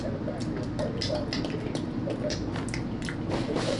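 Close-up eating sounds: wet mouth clicks and smacks while chewing, many short ticks in a row. About three and a half seconds in, a paper napkin rustles.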